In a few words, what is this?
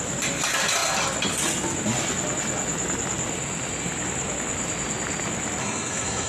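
spatula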